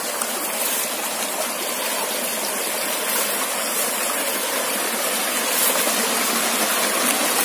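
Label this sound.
stream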